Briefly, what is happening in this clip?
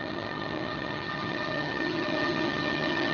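E.483 electric locomotive hauling loaded car-carrier wagons through the station: a rumble of the train with a steady whine over it, growing louder as the train draws near and passes.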